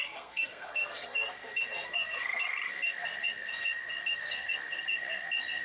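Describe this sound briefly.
A chorus of frogs calling from a pond.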